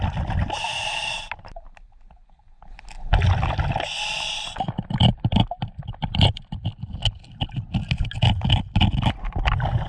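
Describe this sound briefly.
Underwater scuba breathing, with several hissing inhalations from the regulator and rumbling bursts of exhaled bubbles. Under it, many sharp clicks and scrapes of stones and gravel against bedrock as a gloved hand digs out a crevice.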